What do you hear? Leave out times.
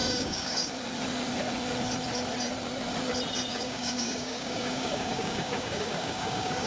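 CNC wood-carving router running steadily as it cuts, a constant hiss of cutting noise under a held machine hum.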